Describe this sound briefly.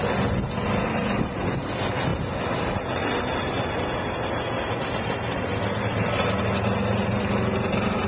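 Golf cart motor running steadily, heard from aboard the moving cart with road noise.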